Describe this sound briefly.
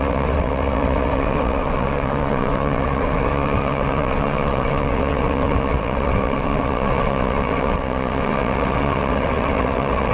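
Class 218 diesel-hydraulic locomotive running steadily under load as it hauls a dead ICE 1 train set.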